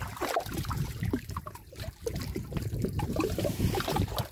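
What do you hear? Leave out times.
Water splashing and trickling close by, with scattered knocks and handling noise, as a hooked piau is brought out of the water into a small boat.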